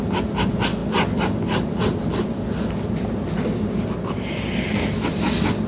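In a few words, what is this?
pencil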